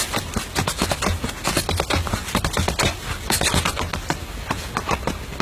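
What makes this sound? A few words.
punches on tree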